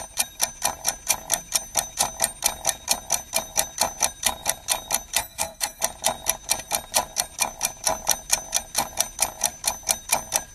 20180403 Kitchen timer
clockwork, clock, kitchen, tension, mechanical, timer, ticks, tic, tac, ticking, tick-tock, time, onesoundperday2018